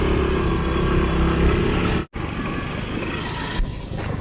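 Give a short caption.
Motorcycle engine running steadily under way on a dirt road.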